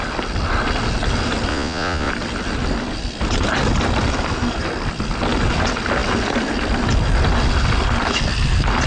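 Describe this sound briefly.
Enduro mountain bike riding fast down a dirt trail: wind rushing over the camera's microphone and the rumble of tyres on dirt, with frequent knocks and rattles from the bike over bumps.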